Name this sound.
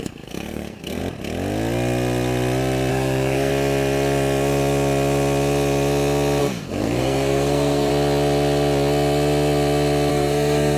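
brush cutter engine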